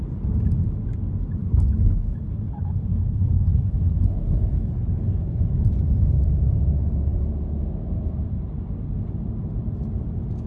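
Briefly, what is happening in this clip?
Car driving on the road: a steady low rumble of engine and tyres that swells slightly at times.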